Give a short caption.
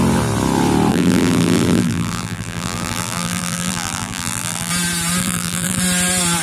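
Dirt bike engines revving on a steep muddy trail, the pitch rising and falling.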